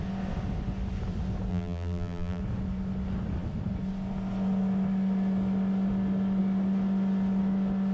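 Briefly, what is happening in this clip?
Boat's Suzuki outboard motor accelerating.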